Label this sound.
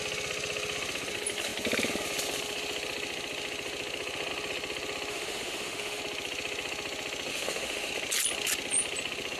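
motorcycle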